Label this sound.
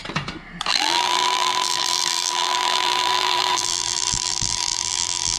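angle grinder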